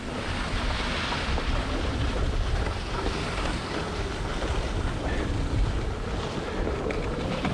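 Skis sliding and scraping over packed snow, a steady hiss that picks up about a second in, with low wind rumble buffeting the microphone.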